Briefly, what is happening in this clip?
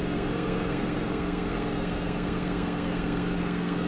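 Turbocharged Nissan 300ZX (Z31) engine running as the car cruises, heard from a camera mounted outside the car under heavy wind and road noise.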